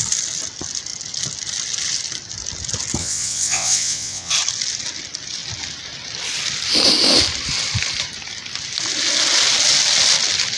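Leaves and stems of blackberry undergrowth rustling and brushing against each other as someone pushes through the bushes. There is a louder brush about seven seconds in and another stretch of rustling near the end.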